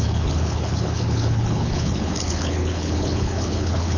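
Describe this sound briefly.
A tortoise biting and chewing a lettuce leaf, heard as faint, irregular crisp crunches over a steady low hum.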